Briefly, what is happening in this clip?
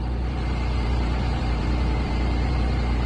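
Heavy diesel engine idling steadily, with a few short knocks.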